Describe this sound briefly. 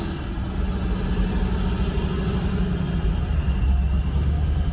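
First-generation Ford Mustang coupe rolling past at low speed.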